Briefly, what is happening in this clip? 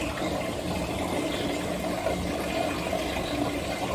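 Water running and splashing steadily in an aquarium tank.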